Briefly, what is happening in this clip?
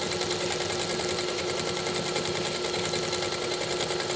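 Professional Freehander quilting machine stitching a decorative leaf pattern, running at a steady, even speed.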